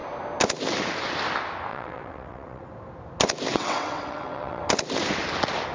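Three suppressed rifle shots from an FN SCAR fitted with a HUXWRX HX-QD Ti 30-caliber flow-through suppressor. They come about half a second in, then about three and a half and five seconds in, and each is followed by a long fading echo.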